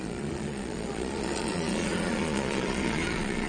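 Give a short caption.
A running engine.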